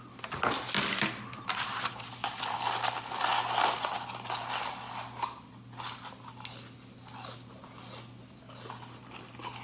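A person eating McDonald's fries and chicken nuggets: close chewing and crunching mouth sounds, with a cluster of loud sharp knocks about half a second in.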